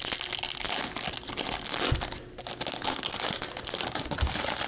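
Foil wrapper of a Topps Finest baseball card pack being torn open and crinkled by hand, a dense irregular crackling that stops about four and a half seconds in.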